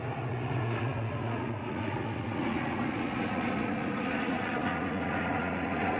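Military transport aircraft's engines running overhead, a loud steady drone with a constant low hum beneath it.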